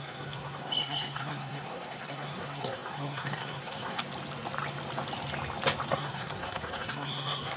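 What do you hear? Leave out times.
Yogurt curry with fried rohu fish simmering in an aluminium kadai, a steady bubbling and sizzling.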